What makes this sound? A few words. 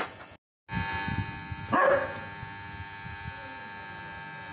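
dog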